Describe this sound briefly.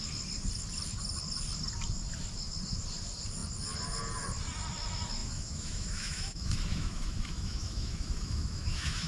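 Steady chorus of insects trilling high and even, with a few brief clicks and a low steady noise underneath.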